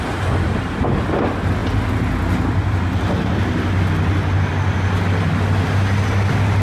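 Street traffic noise under a steady low engine hum, like a vehicle idling or passing; two brief louder sounds stand out a little over a second in.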